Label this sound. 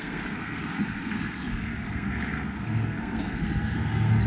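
blanket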